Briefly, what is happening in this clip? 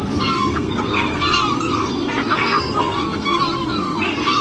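Many gulls calling at once, a dense colony chorus of overlapping short rising-and-falling cries over steady low background noise.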